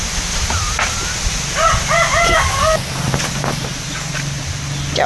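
Chickens calling: a quick run of about five short rising-and-falling calls about one and a half seconds in, with a few single calls before and after.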